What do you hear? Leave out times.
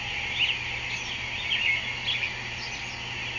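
A morning chorus of many birds singing at once: a continuous dense stream of short, overlapping high chirps.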